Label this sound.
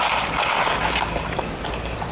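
fries carton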